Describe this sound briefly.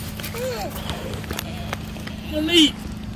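Scattered brief vocal sounds, short gliding calls or murmurs.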